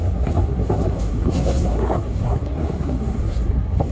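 Steady low rumble of wind and a boat's engine at sea, with scattered brief splashes and knocks as a fish is reeled in on a rod.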